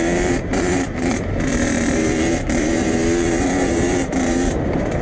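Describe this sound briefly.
Dirt bike engine under hard throttle, its pitch climbing and dropping again and again as the rider accelerates, shifts and backs off.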